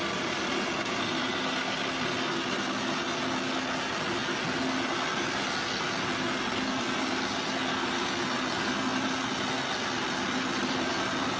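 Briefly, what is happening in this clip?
Tyre-cutting machine running steadily, its motor humming as a large tyre is turned against its cutter.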